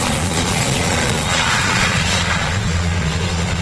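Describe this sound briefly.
Learjet business jet's twin rear-mounted turbofans running on the runway: a steady jet noise with a faint high whine.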